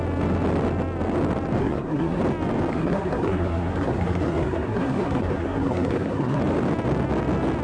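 A Parrot Disco fixed-wing drone's electric motor and propeller whine steadily, the pitch wavering up and down. Heavy wind noise buffets the onboard microphone.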